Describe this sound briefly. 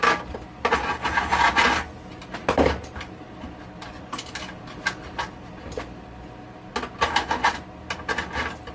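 Screws being worked out of the metal frame of an HP 5328A frequency counter with a screwdriver.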